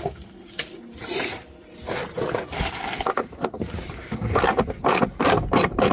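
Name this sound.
ratchet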